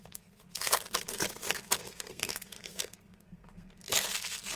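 Foil wrapper of a trading card pack crinkling and tearing as it is handled and opened, with a burst about a second in and another near the end.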